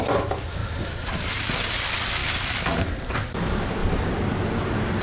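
Folded paper slips rustling in a wicker basket as they are tipped in and stirred by hand, with a couple of light clicks near the start. A faint high chirp repeats in the background.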